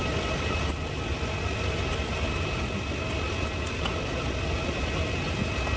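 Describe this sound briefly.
Steady drone of idling engines and machinery.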